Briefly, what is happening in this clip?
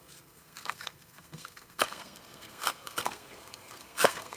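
Knife chopping on a wooden block.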